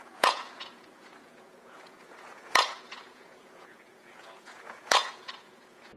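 Fastpitch softball bat striking pitched softballs: three sharp cracks, evenly spaced about two and a half seconds apart.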